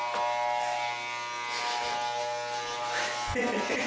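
Electric hair clippers running with a steady hum.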